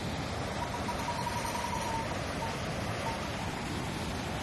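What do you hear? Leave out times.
Fast glacial mountain river and waterfall rushing in a steady, even roar of white water.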